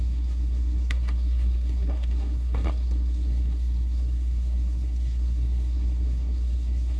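Steady electrical mains hum, with a few faint clicks and taps between about a half and two and a half seconds in as clear stamps on an acrylic block are handled and set on cardstock.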